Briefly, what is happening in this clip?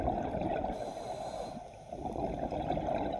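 Scuba diver breathing through a regulator underwater. Each breath is a short hiss of inhaling.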